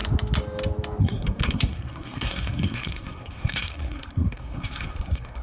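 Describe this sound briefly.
Level crossing barrier mechanism humming steadily as the boom finishes rising.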